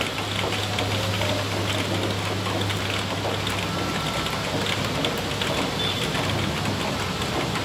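Heavy rain falling steadily, with countless drops striking the corrugated metal roof in a dense run of sharp ticks. A low steady hum runs underneath, strongest for the first half.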